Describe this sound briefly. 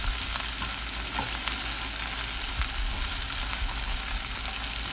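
Chopped onions, tomatoes, garlic and curry leaves sizzling steadily in hot oil in a non-stick pan, stirred with a slotted spatula that gives a few light clicks against the pan.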